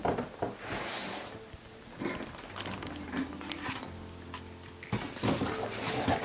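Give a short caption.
Unboxing noise: a plastic bag rustling around a toilet seat.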